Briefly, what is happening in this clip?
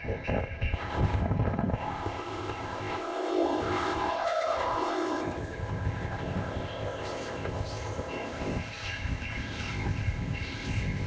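Double-stack container freight train rolling past with steady wheel and railcar clatter.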